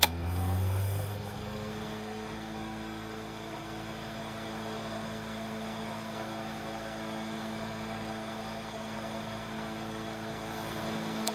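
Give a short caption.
1905 Westinghouse Pancake desk fan's electric motor humming steadily with its blades turning.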